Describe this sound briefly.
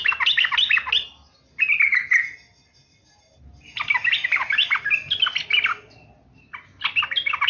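Yellow-vented bulbul (trucuk) singing in repeated bursts.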